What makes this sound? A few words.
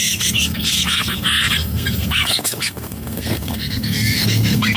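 bulbul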